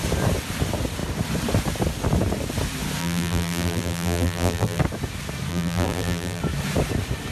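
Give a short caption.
Wind buffeting the microphone over the steady drone of a boat's motor running at towing speed, with the rush of its churning wake.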